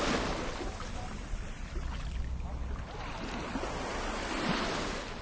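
Ocean surf washing as an even rushing noise, slowly fading out: the sea soundtrack at the close of an ocean-plastic campaign clip.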